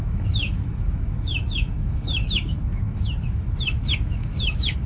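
A young chick peeping: short, high, falling peeps, often two in quick succession, repeated about once a second, over a steady low rumble.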